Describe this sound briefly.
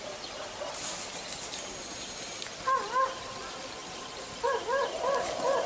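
An animal calling: clusters of short, pitched, wavering calls over a steady low background.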